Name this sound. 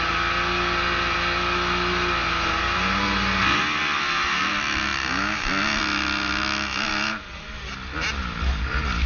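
dirt bike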